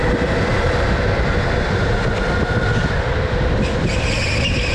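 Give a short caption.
Onboard sound of an electric go-kart at racing speed. The motor's whine rises and falls in pitch as it speeds up and slows for corners, over a steady low rumble from the tyres and chassis.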